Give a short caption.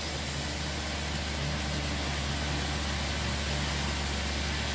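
Bandsaw mill running with its blade cutting lengthwise through a large log: a steady, loud machine drone with a low hum under a broad hiss of the cut.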